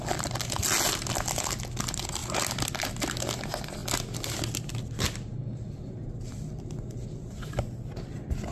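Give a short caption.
Foil wrapper of a Pokémon card booster pack being torn open and crumpled.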